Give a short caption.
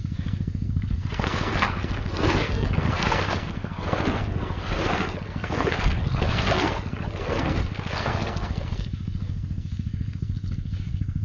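Water sloshing and splashing in short, irregular surges as a person wades through a pond paying out a gill net, over a steady low rumble.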